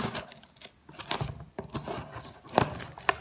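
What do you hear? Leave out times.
Cardboard shipping box being handled and opened: rustling, scraping and tearing of the cardboard and packing tape, with irregular sharp clicks and knocks.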